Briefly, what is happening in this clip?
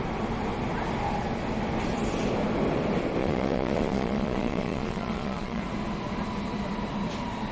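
Athens Metro line 2 train running between stations, heard from inside the car: a steady rumble of wheels on rails.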